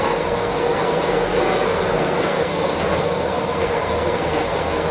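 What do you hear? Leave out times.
KiHa 40 diesel railcar heard from inside the car: its diesel engine running steadily under power over the noise of wheels on rail.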